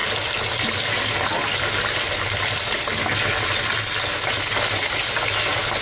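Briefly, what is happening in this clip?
Fish pieces shallow-frying in hot oil in a pan.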